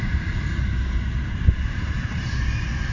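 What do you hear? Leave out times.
Kobelco SK200 hydraulic excavator's diesel engine running steadily as the machine swings and raises its bucket, with a steady whine over the low rumble.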